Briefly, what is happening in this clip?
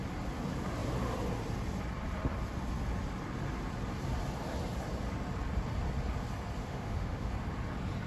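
Freight train of boxcars, hopper cars and tank cars rolling by in a steady rumble, mixed with the road noise of the car it is heard from inside.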